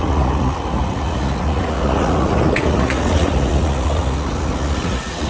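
Outdoor street noise: a steady low rumble, with two brief high chirps about two and a half seconds in.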